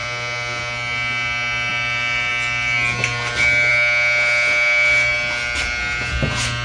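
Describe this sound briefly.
Corded electric hair clippers running with a steady buzz as they cut a client's hair.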